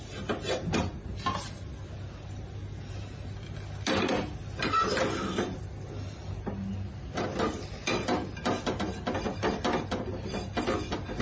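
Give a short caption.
A silicone spatula scraping and knocking against a non-stick frying pan as thick, cooked milk-powder dough is scooped out onto a plate. The scrapes and taps are irregular.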